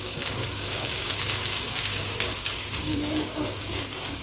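Melted butter sizzling and crackling on a hot flat griddle pan as it is brushed over a cooking flatbread.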